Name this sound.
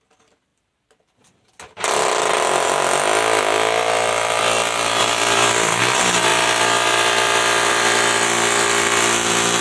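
jackhammer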